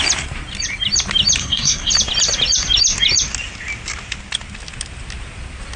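A bird calling faintly in a quick series of short, high chirps, about three a second, which stops after roughly three seconds.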